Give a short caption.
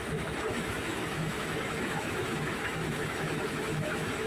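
Diesel-powered mobile corn sheller running steadily, a continuous machine drone with irregular rattling as cobs are fed in and shelled kernels pour out onto the heap.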